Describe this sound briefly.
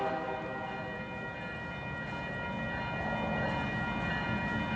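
Five-chime Nathan K5HL air horn on a BNSF GE ES44DC locomotive sounding the grade-crossing signal: two long blasts, a short one.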